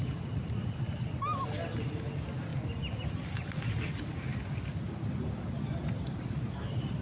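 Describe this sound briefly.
Insects chirping steadily in a fast, even pulsing trill, over a low steady noise.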